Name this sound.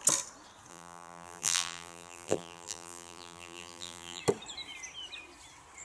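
knife throwing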